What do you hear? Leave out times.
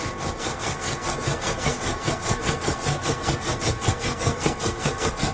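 Hand-drill fire-making: a solid maple spindle spun back and forth between the palms, grinding into a maple hearth board.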